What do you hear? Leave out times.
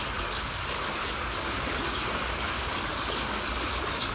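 River water flowing with a steady, even rush, with faint high chirps scattered over it.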